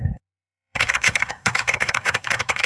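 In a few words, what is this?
clicking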